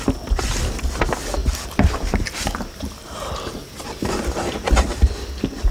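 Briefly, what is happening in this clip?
Eating by hand from a metal tray: chewing and mouth sounds, with fingers scraping up rice and chicken and tapping on the tray, heard as irregular small clicks and knocks.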